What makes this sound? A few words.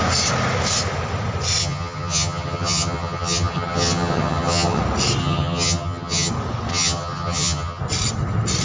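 spray can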